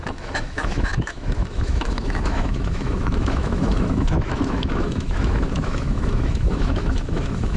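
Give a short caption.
Mountain bike descending rough dirt singletrack at speed: a steady rumble of tyres over dirt, roots and rocks, with constant rattling and knocks from the bike. Wind buffets the microphone.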